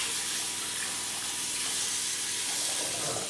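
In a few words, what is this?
tap water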